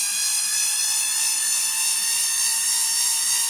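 Handheld electric drain snake (drum auger) running steadily in forward, its motor giving a high-pitched whine as it spins the drum and feeds the coiled cable out.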